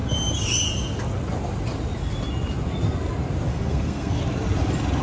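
A short high-pitched squeal about half a second in, over a steady low rumble of street noise.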